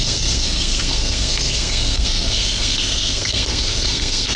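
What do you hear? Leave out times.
Scattered light clicks of a computer mouse and keyboard as someone works in a 3D modelling program, over a steady hiss.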